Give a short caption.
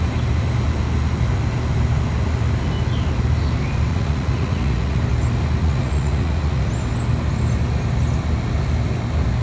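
Steady low outdoor rumble with no clear start or stop, and a few faint high chirps scattered through it.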